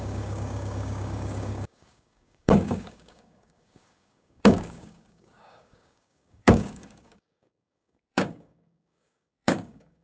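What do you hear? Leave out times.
Backhoe tractor's engine running steadily.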